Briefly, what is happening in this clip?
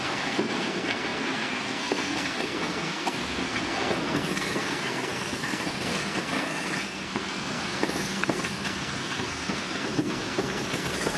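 Ballast train's hopper cars rolling slowly along the track while crushed stone pours from their bottom gates onto the rails: a steady rushing, rattling noise.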